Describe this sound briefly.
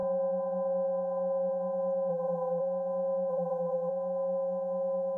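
Metal singing bowls ringing on after being played: a low hum with several higher tones above it, pulsing with a steady wobble and slowly fading.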